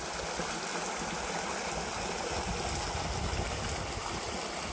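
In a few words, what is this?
stream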